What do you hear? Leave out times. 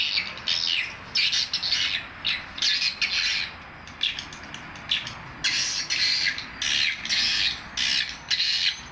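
Recorded swiftlet calls played through a horn tweeter driven by a NESTPRO BS-20 swiftlet-house amplifier.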